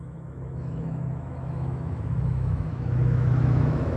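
A motor vehicle going past: a low engine drone that grows louder, peaks about three seconds in, then begins to fade.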